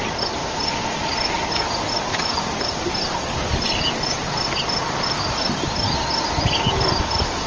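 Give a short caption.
Insects droning steadily, high-pitched.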